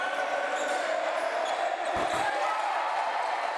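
Live game sound in a basketball gym: crowd voices and shouts throughout, with the ball bouncing on the hardwood court. There is a low thud about two seconds in.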